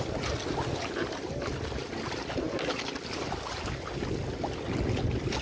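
Wind buffeting the microphone over water rushing and splashing along the hulls and outrigger floats of an outrigger sailboat under sail, with scattered small splashes and knocks.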